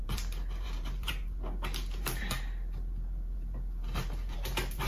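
Scissors working at the packing tape on top of a cardboard box: irregular small clicks, snips and scratches of the blades against tape and cardboard.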